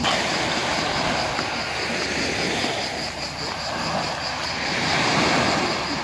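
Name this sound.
insect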